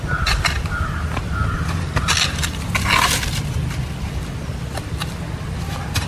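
Mamoty (digging hoe) blade chopping and scraping into loose soil, a few irregular strokes, the longest scrape about three seconds in, over a steady low rumble.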